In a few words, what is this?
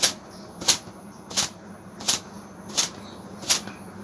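towel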